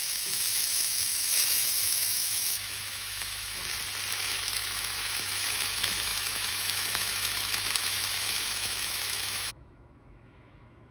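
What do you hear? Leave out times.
Food frying in a pan.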